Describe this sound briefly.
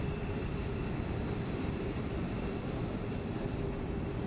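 Fighter jet engine running at taxi power: a steady rush with several high whining tones, from a single-engine F-16 taxiing.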